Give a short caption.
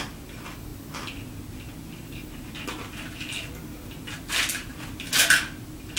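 Ice cubes clinking and rattling in a clear plastic cup tipped up to the mouth, with scattered sharp crunches of ice being chewed.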